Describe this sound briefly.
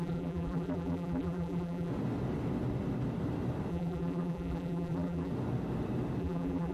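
Airliner cabin noise in flight: a steady low hum and rush of engine and airflow noise, unchanging throughout.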